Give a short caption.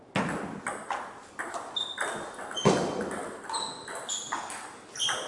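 Table tennis ball clicking off paddles and bouncing on the table and floor: a quiet string of irregular sharp clicks, several with a short high ringing ping.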